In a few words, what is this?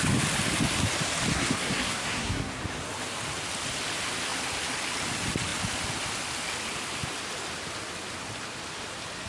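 waterfall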